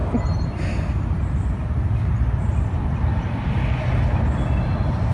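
Steady low outdoor rumble, like wind on the microphone or distant traffic, with no clear voice or animal sound.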